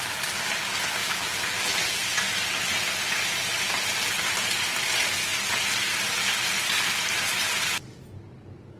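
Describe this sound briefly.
Sliced meat sizzling in a nonstick frying pan over a gas flame, stirred with wooden chopsticks that click against the pan now and then.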